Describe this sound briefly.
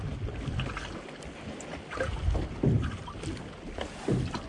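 Water lapping against the hull of a small boat at sea, with wind buffeting the microphone in an uneven low rumble and a few soft knocks.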